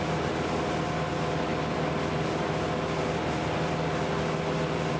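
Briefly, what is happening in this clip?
Steady drone of a 1974 Cessna 177B Cardinal's four-cylinder Lycoming engine and propeller, running at constant power in flight, heard from inside the cockpit with wind and airframe noise. The pitch and loudness hold unchanged throughout.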